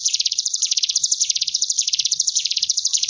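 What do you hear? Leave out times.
Ciblek gunung (a mountain prinia) singing its 'ngebren': one unbroken, high, buzzing trill like a wasp.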